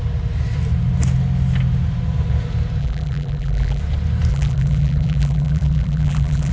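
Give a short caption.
Jeep Cherokee XJ engine working under load off-road, its pitch rising and falling as the throttle is worked.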